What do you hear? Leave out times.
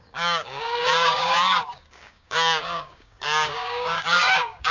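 Geese honking and cackling in irregular clusters of short, loud calls, often overlapping.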